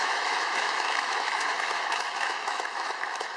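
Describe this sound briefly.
Audience applauding.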